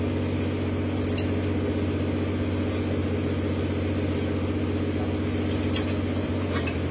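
An engine idling steadily, with two sharp clicks, one about one and a half seconds in and another about six seconds in.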